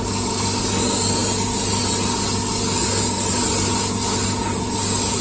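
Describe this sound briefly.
An airbrush hissing as it sprays paint onto a plastic model car body, in passes that swell and ease, over a steady low hum.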